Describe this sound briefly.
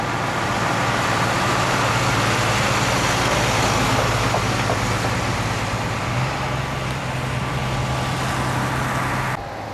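Heavy vehicles idling with a steady low engine hum over a broad hiss of roadway noise.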